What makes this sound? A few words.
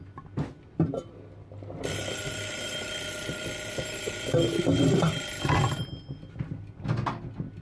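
sizzling food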